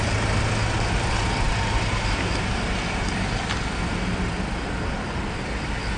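Steady outdoor street ambience: a low, even hum of distant road traffic, with a few faint ticks.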